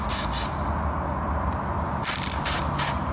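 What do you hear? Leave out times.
Aerosol spray paint can hissing in many short bursts, stopping and starting with brief gaps between sprays.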